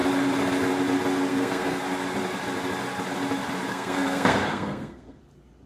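Countertop blender running steadily, puréeing a marinade of Asian pear and onion until smooth. It is switched off about four and a half seconds in and the motor winds down.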